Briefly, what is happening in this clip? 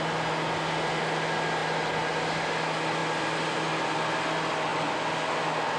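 Self-propelled forage harvester running steadily while chopping maize, a constant machine hum with a low steady tone.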